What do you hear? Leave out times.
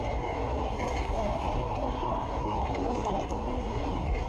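Matterhorn fairground ride running at speed, heard from inside a car: a steady, loud rumble of the cars travelling round the undulating track.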